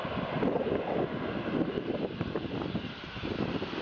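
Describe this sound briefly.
De Havilland Canada Dash 8 turboprop landing: the engines and propellers build to a loud rushing whine as the aircraft touches down and passes.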